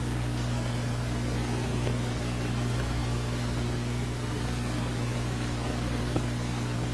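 Steady low electrical hum under a constant hiss, with a few faint isolated clicks.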